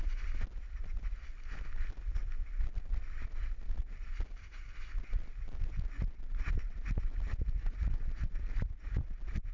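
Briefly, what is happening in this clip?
A GoPro strapped to a running dog's harness, jolting and knocking with each stride over a steady low rumble on the microphone.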